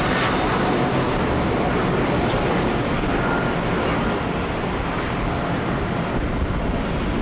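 Boeing 777-300ER's twin GE90-115B turbofans at takeoff thrust as the jet climbs away after takeoff: a loud, steady jet noise that eases slightly in the second half.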